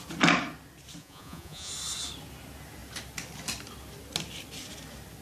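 Drafting instruments handled on drawing paper: a short loud scrape about half a second in, a brief rustling slide near two seconds, then a run of light clicks and taps.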